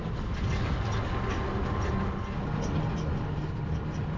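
Steady low rumble of a moving e-rickshaw (tuktuk) ride, wind and road noise on the microphone, with light rattling clicks.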